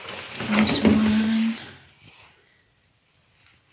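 Rustling of cloth as a washed garment is handled, for about the first two seconds, with a woman's short closed-mouth hum, 'mmm', about a second in.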